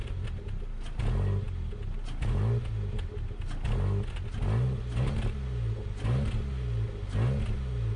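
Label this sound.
car exhaust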